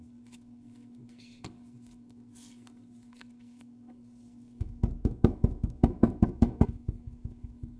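A stone seal dabbed repeatedly into a porcelain dish of red seal paste. A quick run of knocks, about six a second, starts about five seconds in and softens near the end.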